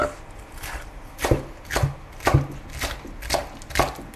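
Chef's knife chopping coriander stems on a wooden cutting board: one knock just after the start, then a steady run of knocks about two a second.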